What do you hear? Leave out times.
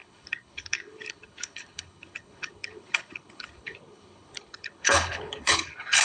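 Plastic toy locomotive being taken apart by hand: irregular clicks, taps and knocks of plastic parts, wheels and small metal screws handled and set down on a hard tabletop.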